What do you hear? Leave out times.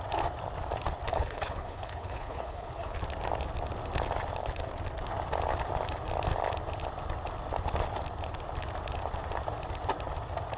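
Mountain bike ridden fast downhill over dirt and gravel, heard from a camera on the bike or rider: tyres crunching and the bike rattling over stones and roots with constant small knocks, under a steady low rumble of wind on the microphone.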